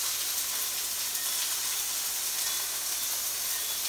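Steady sizzling hiss of food frying, with a few faint crackles.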